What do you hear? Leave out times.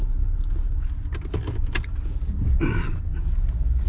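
Steady low rumble of a truck on the road, heard inside the cab.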